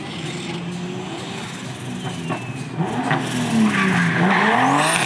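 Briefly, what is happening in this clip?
Drift cars sliding with engines revving and tyres squealing.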